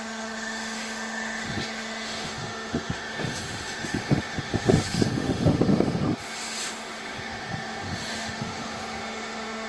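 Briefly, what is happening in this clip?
Swing-bridge drive machinery running with a steady hum while the span swings.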